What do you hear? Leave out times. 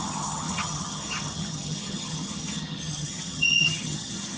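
Steady chirring of insects.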